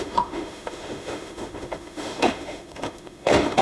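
Plastic under-bonnet fuse box of a Vauxhall Zafira B being worked loose by hand: faint rubbing and rattling, a click about halfway, then two sharp snaps near the end as the box comes free.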